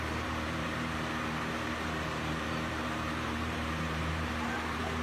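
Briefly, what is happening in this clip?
A steady mechanical hum with a constant low drone and a fainter higher tone over a hiss.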